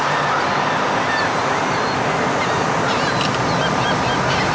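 Steady distant rumble of a Falcon 9 rocket in ascent, with birds chirping over it in short repeated calls.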